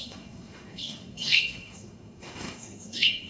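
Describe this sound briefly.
Small caged songbirds, canaries among them, calling.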